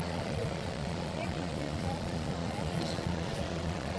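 Background chatter of distant voices in a large indoor pool hall, over a steady low rumble.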